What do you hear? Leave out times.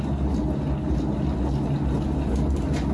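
Bosch front-loading washing machine in its wash cycle: the drum turning with a low motor hum while soapy water sloshes around the pillows inside.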